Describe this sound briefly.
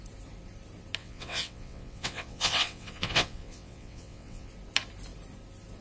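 Small clicks and taps of beads, wire pins and jewellery pliers being handled over a plastic tray.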